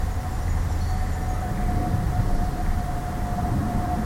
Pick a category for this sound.
Soundscapes > Nature